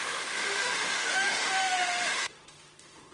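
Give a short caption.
Bathtub spout running full into a filling bubble bath, a steady rush of water.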